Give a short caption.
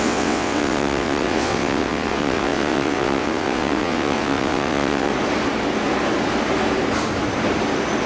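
Stationary Bombardier R62A subway train idling at the platform: a loud, steady hum and rush from its onboard equipment.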